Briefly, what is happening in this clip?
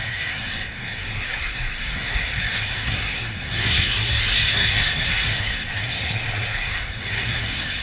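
Skis carving and scraping over firm, packed snow at speed, a steady hiss that grows louder in stretches, with wind rumbling on the microphone.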